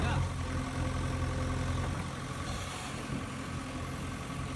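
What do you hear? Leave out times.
A steady engine idling hum runs throughout. Over it come a few sharp clacks as stones drop into a plastic toy dump truck's bed.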